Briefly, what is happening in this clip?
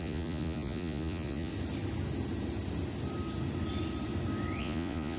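Steady high-pitched insect chorus of summer woods, with a low steady rumble beneath it.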